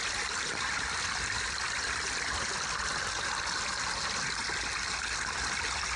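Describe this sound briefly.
Stacked-stone waterfall of a backyard koi pond running steadily, its water trickling and splashing into the pond.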